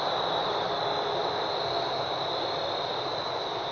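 Insects trilling steadily at one high pitch over a faint background hiss.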